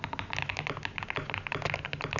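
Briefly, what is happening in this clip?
Continuous fast typing on a GMK67 mechanical keyboard fitted with KTT Kang White linear switches and GMK Noel clone keycaps, with a three-layer tape mod and stock case foam: a dense stream of key clacks.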